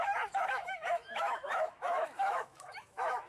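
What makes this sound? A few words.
dog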